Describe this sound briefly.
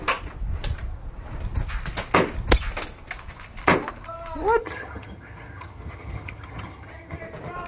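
Airsoft guns firing.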